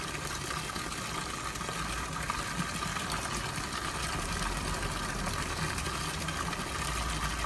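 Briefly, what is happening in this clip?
Tabletop cascade fountain: water trickling and splashing steadily from pool to pool down its small tiers, with a low hum underneath.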